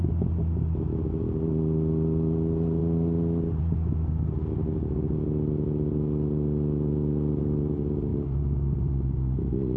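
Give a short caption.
Yamaha MT-09 SP's three-cylinder engine through an Akrapovic Racing Line exhaust with the db-killer removed, running at a steady cruise.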